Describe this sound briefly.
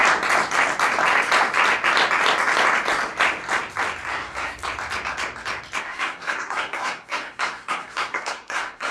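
Audience applauding.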